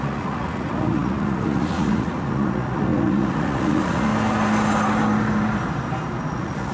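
Road and engine noise inside a moving car, with a Quran recitation starting on the car radio: a reciter's long, held notes from about a second in until about six seconds in.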